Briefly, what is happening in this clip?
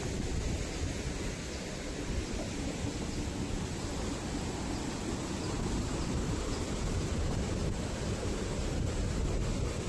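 Steady rush of a fast mountain stream tumbling over boulders.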